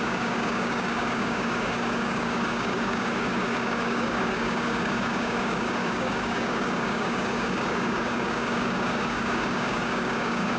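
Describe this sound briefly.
Engine running steadily at one constant pitch under a loud, even rushing noise.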